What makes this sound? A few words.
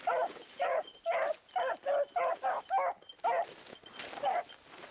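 beagle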